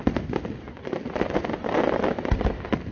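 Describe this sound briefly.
Aerial fireworks display.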